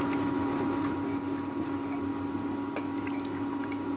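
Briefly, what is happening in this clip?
A ladle stirring lentils and water in a pressure cooker.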